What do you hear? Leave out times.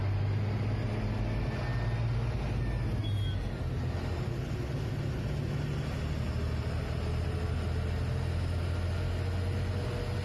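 Ashok Leyland truck's diesel engine droning steadily with road noise, heard from inside the cab while cruising.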